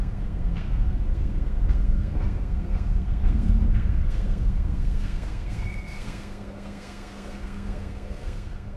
Corniglia, hostel - wind barging in
there was quite a big gap under the door and the wind was wailing through it, carrying sounds of the village with it. hostel staff moving about on the other side.